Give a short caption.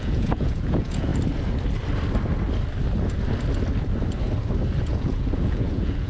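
Wind buffeting the microphone while a mountain bike is ridden over a rough trail, with a steady low rumble and constant rattling from the bike.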